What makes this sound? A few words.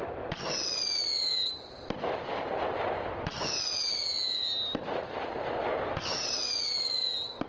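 firework cake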